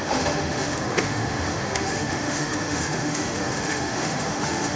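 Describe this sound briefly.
Steady mechanical hum in the background, with a few light clicks and soft scraping from hands rubbing crumbly fresh chhena against a ceramic plate.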